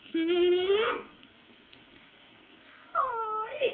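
A baby making two short, whiny fussing sounds. The first rises in pitch and lasts about a second; the second, near the end, dips and then rises.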